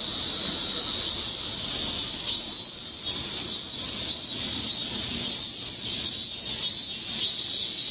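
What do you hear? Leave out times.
Robust cicada (minminzemi, Hyalessa maculaticollis) singing.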